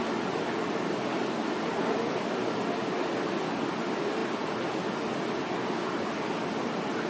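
Steady rush of running water from a garden water feature, unchanging throughout.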